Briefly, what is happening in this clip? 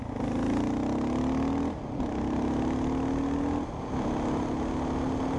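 Motorcycle riding at speed with heavy wind noise on the microphone.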